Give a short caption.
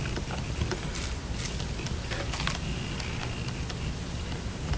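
Soft, scattered clicks and taps of hands handling a clay leg and pressing it onto a clay sculpture's body.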